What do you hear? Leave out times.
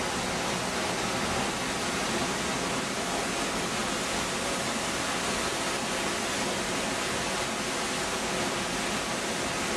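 Ponytail Falls, a waterfall in full spring flow, plunging into its pool close by: a loud, steady rush of falling water that never lets up.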